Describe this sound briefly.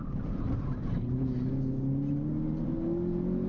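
Honda Integra's four-cylinder VTEC engine and exhaust under hard driving, heard from inside the car. The revs climb and drop over and over as it accelerates out of one bend and eases or shifts for the next.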